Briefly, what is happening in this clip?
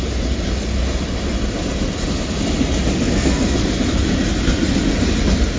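Freight cars of a Norfolk Southern mixed manifest train rolling steadily past, a continuous rumble with wheels clacking over the rail joints.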